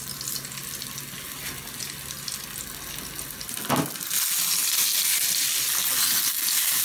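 Flour-dredged mackerel frying in oil in a frying pan, with a steady sizzle. About three and a half seconds in there is a short sharp sound, and the sizzle is louder after it.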